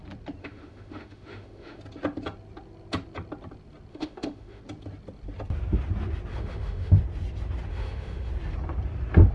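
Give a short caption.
Scattered knocks and clicks of hand tools and chainsaw parts being handled and set down on a wooden workbench during reassembly.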